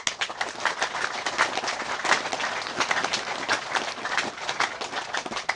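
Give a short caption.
Crowd clapping.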